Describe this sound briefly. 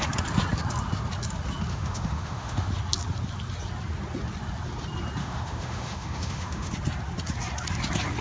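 Morgan gelding's hooves beating on soft arena dirt as he canters under a rider, a steady run of dull hoofbeats with a few sharper knocks.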